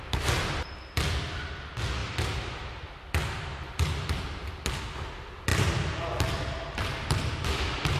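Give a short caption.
Basketballs being dribbled on a hardwood gym floor: a steady run of bounce thuds, often from more than one ball at once, echoing around a large hall.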